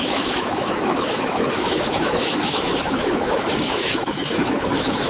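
Thin plastic packaging crinkling and rustling as it is handled and pulled off a hand mixer and its beaters, with a few sharper crackles about three and four seconds in.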